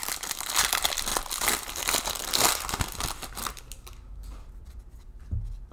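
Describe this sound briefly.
Wrapper of a baseball card pack being torn open and crinkled by hand.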